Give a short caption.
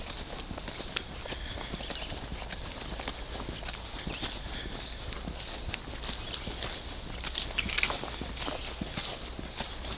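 Footsteps of people walking on a mowed grass trail: a steady run of soft steps and rustles.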